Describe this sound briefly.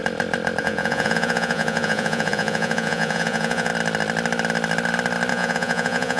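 HP 61 two-stroke nitro glow engine running steadily on a test stand while warming up, set rich and four-stroking.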